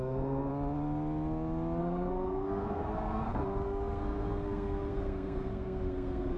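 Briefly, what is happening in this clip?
Kawasaki ZX-6R inline-four engine under way.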